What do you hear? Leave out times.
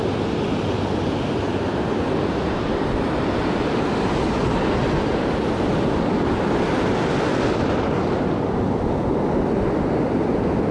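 Ocean surf washing onto a sandy beach in a steady rush, with a few louder swells as waves break, and wind buffeting the microphone.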